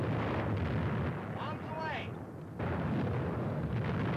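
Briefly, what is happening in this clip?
Soundtrack of a WWII bombing run.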